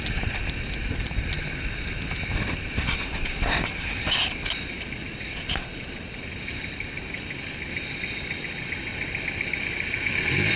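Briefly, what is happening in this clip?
A 4WD ute's engine running at low speed as it crawls over rocks, with several sharp knocks and clicks as the tyres and underbody meet the boulders.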